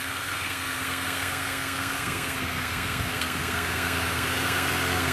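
Truck engine running steadily at low speed, a constant low hum that slowly grows louder.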